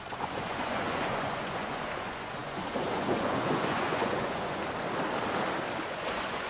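Ocean surf washing in a steady rush of noise, swelling and easing gently and fading out near the end.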